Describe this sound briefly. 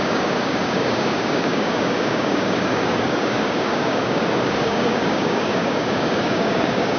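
Steady, even hiss of steam from a live steam model locomotive.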